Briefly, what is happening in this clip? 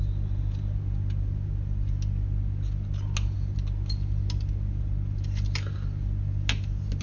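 Scattered small clicks and taps of a screwdriver and small metal parts as an iPhone 7 is taken apart by hand.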